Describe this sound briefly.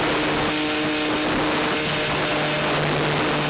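Skybug RC model plane's motor and propeller running in flight, heard loud and close from a camera under the wing: a steady droning hum whose pitch steps up and down a little a few times as the throttle changes.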